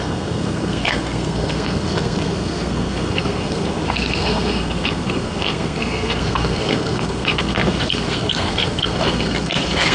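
Close-up chewing and biting on a deep-fried, crab-and-cream-cheese-stuffed jalapeño, with short wet mouth clicks and crunches. The clicks come thicker in the last few seconds, with one sharp click a little before the end.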